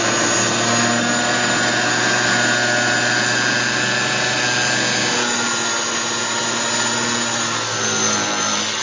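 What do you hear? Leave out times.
Handheld angle grinder with a thin cutting disc running continuously as it cuts along the edge of a sheet panel, a steady hiss under a motor whine whose pitch wavers up and down as the disc bites.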